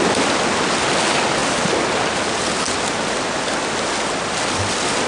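Shallow river water rushing steadily past a grassy bank, with one short, sharp splash just after the start from a wounded salmon flapping in the shallows.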